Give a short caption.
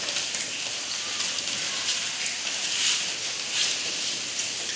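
A board duster rubbing marker writing off a whiteboard: a steady dry hiss with a few faint light knocks.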